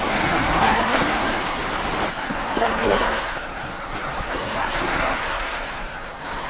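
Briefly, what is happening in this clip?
Ocean surf washing onto a beach.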